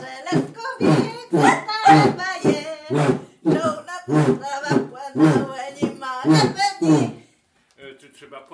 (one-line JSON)
{"title": "Hopowo, Polska - Burczybasy, old Kashubian instrument", "date": "2014-06-14 12:09:00", "description": "Dźwięki nagrane w ramach projektu: \"Dźwiękohistorie. Badania nad pamięcią dźwiękową Kaszubów.\" The sounds recorded in the project: \"Soundstories. Investigating sonic memory of Kashubians.\"", "latitude": "54.26", "longitude": "18.24", "altitude": "229", "timezone": "Europe/Warsaw"}